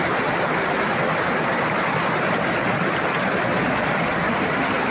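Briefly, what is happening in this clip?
River rapids rushing over and around boulders: a steady rush of white water.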